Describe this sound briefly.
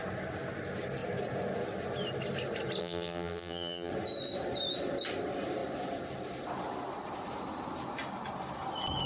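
Outdoor ambience: a steady high insect trill, cricket-like, with scattered short bird chirps.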